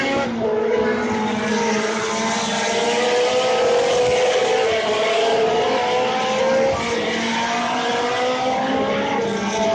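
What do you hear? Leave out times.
A field of historic Formula One cars racing, many engines at once with their notes rising and falling through the gears.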